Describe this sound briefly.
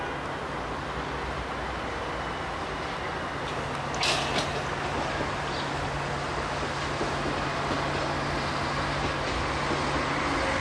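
CC 6500-class electric locomotive CC 6575 running slowly past, a steady low hum and rumble growing louder as it comes near.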